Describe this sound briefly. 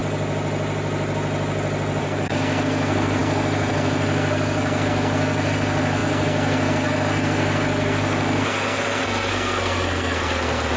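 Lister four-cylinder diesel generator set running steadily, a constant low engine drone.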